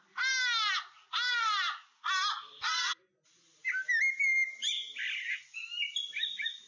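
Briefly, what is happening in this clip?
Recorded bird calls from a phone's animal-sounds app, played one after another with short gaps.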